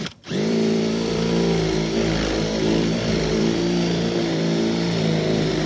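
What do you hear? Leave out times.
Cordless drill with a 1-inch paddle bit boring a starter hole through asphalt roof shingles, its motor running at a steady pitch.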